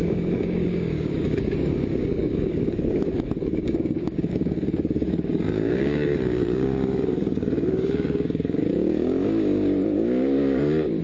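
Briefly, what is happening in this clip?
Motocross bike engine heard close up from on the bike, revving up and down again and again as the rider accelerates and rolls off through the track's turns and straights. The sound is dull, with little above a low-mid range.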